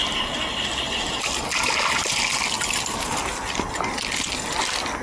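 A small hooked bass splashing at the surface of a pond as it is reeled in and lifted out of the water, with water trickling off it; most of the splashing comes about two seconds in. A duck quacks at the very end.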